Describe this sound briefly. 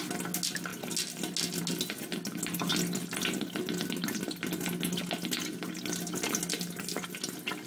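Water running hard and splashing, with a steady low hum under it.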